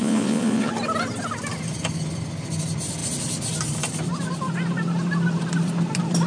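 An engine running steadily, its hum dropping to a lower pitch about two seconds in, with a few sharp clanks near the end.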